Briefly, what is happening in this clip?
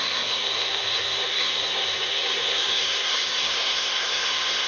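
Circular saw running non-stop while making repeated shallow passes, about half an inch deep, across a framing board to cut a dado. A pretty loud, steady motor whine that dips slightly in pitch now and then as the blade bites into the wood.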